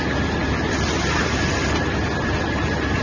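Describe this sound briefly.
Core vegetable bag-on-roll machine running steadily: a constant mechanical hum with a thin, steady high whine.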